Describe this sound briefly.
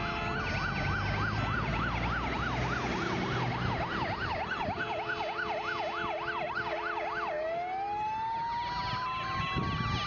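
Sirens of several fire engines sounding together as the trucks drive past.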